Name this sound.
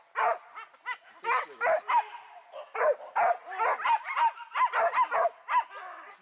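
dog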